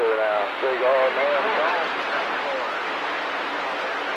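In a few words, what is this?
CB radio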